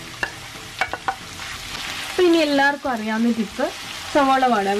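Sliced red onions hitting hot oil in a frying pan with curry leaves and green chillies, sizzling steadily as a wooden spoon stirs them, with a few light knocks of the spoon about half a second in. Over the second half come two loud, drawn-out wavering tones, each about a second long.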